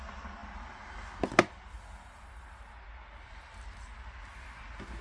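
Two sharp clicks about a second in, then a few fainter ones near the end, from a razor blade working against a small plastic trim piece to lift the edge of its adhesive backing, over a steady low hum.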